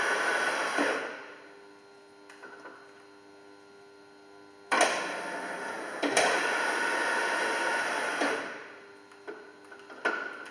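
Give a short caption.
Deckel FP3 milling machine running in four separate stretches, its gears and motor making a steady mechanical noise.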